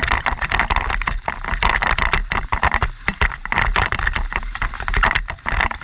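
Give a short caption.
Quad bike (ATV) being ridden: the engine runs under a heavy, ragged rush of wind and rumble on the microphone, jolting unevenly throughout.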